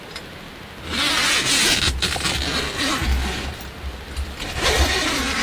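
Rooftop tent door being unzipped: a zipper rasping in two long pulls with tent fabric rustling, starting about a second in, over a low rumble of handling.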